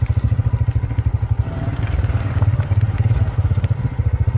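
Motorcycle engine running under way on a rough dirt track, a fast, steady low putter that swells a little about three seconds in.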